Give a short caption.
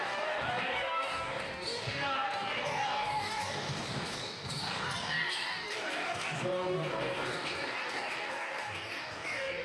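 Basketball being dribbled on a wooden court during a game, with players' and spectators' voices carrying through a sports hall.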